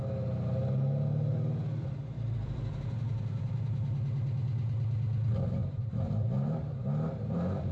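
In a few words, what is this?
truck engine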